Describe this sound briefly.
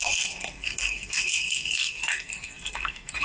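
Bubble-wrap packaging crinkling and crackling in irregular bursts as hands pull and unwrap it.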